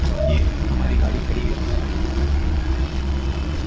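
Steady low rumble of a vehicle engine running, with a faint steady hum over it.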